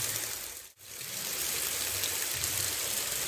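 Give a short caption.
Water rushing steadily over a small stepped weir into a shallow stream, a constant splashing hiss.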